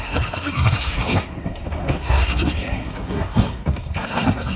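Livestock bleating: a long quavering call at the start, then shorter calls about two and four seconds in.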